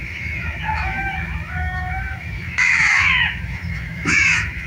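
Crows cawing: two harsh caws, about three seconds in and again just over a second later, with fainter calls before them.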